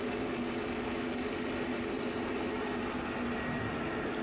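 TOS Kuřim FNK 25 vertical turret milling machine running its longitudinal table power feed at the minimum feed rate: a steady mechanical hum from the feed drive.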